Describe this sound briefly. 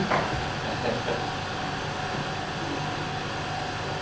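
8mm cine projector running.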